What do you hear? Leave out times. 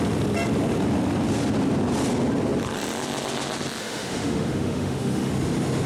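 Parade of cruiser and touring motorcycles passing close by one after another at low speed, their engines running continuously.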